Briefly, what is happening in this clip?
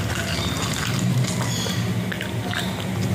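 Small dog chewing and crunching hard treats: an irregular run of short crunches.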